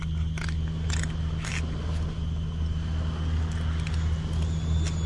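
A knife blade scrapes and clicks a few times in the first two seconds as it slides along a needlefish's backbone to fillet it, over a steady deep hum like a distant engine.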